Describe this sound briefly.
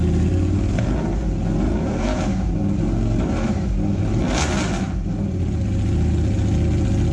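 Ducati Panigale V4's V4 engine running through an SC Project titanium exhaust, revved up and down several times on a stand.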